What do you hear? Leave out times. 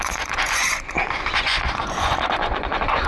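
Spinning reel working against a hooked fish: fast, continuous mechanical clicking and grinding from the reel's gears as the line is fought in.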